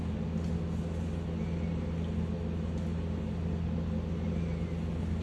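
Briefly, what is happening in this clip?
A steady low mechanical hum, constant in pitch and level throughout.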